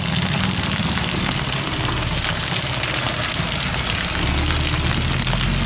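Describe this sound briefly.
Steady hiss of rain and running water on a wet street.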